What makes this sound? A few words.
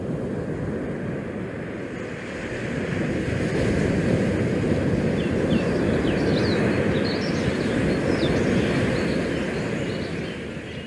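wind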